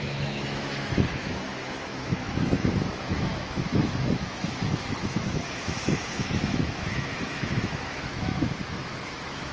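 Steady outdoor background noise: wind buffeting the microphone over a low engine hum, with no one speaking.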